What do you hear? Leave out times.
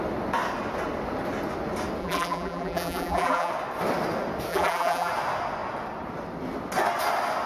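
Stainless steel tube bagging machine running with a steady mechanical noise, broken by several sharp, irregular metallic knocks and clatters as the steel tubes move on its rack.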